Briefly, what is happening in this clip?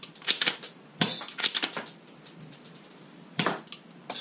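Irregular sharp plastic clicks and rattles from a black plastic toy Tec-9-style bead-shooting pistol being handled and worked by hand, in quick clusters early on and sparser single clicks later.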